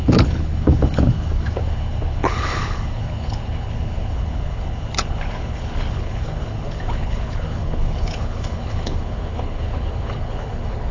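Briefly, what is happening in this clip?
Kayak being paddled: paddle strokes washing in calm water and a few sharp knocks of the paddle against the hull, over a steady low hum.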